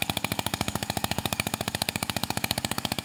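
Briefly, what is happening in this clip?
Two-wheel walking tractor's single-cylinder diesel engine running under load while it pulls a disc plough.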